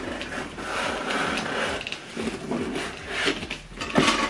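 Blade cutting the packing tape on a cardboard box, a scraping, tearing rasp, followed by a series of sharp clicks and knocks of cardboard being handled.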